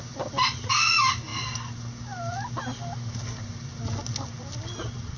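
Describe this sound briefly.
A flock of backyard chickens clucking and calling at intervals, with a few louder squawking calls.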